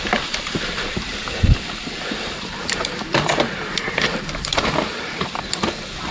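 Mountain bike clattering over rough ground: scattered sharp knocks and clicks from the bike, the heaviest a dull thump a little over a second in, over a steady rushing noise.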